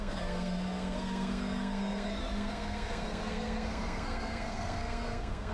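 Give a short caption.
Volvo 544 Sport's four-cylinder racing engine heard from inside the cockpit, pulling hard with its pitch climbing.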